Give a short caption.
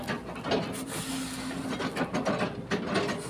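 Excavator bucket repeatedly chopping down into an oil palm trunk, cutting it into slices: a dense run of cracking and crunching wood over the excavator's running engine and hydraulics.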